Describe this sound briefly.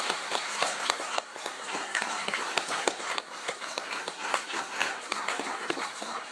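Audience applauding, with single claps close to the microphone standing out sharply.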